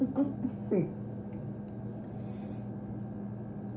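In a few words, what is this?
voice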